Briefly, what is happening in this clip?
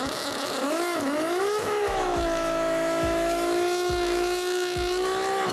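Mk4 Toyota Supra drag car doing a burnout.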